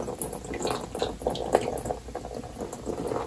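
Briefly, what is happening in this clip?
Acrylic paint dripping through the holes of a metal barbecue grate onto a wet-painted canvas.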